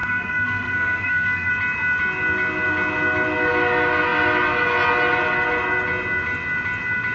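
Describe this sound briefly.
Grade-crossing warning bell ringing steadily.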